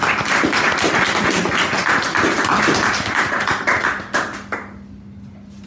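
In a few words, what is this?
audience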